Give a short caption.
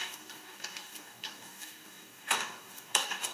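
Light, irregular metal clicks and ticks from hand tools working at the top of a motorcycle fork leg.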